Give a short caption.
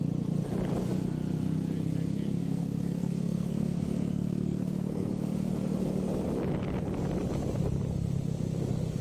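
Engine of a moving road vehicle running steadily at cruising speed, with rushing wind and road noise on the microphone.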